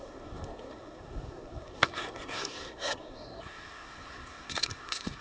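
A knife slicing raw chicken breast into strips on a wooden cutting board: soft cuts and light taps of the blade on the board, in two short runs about halfway through and near the end.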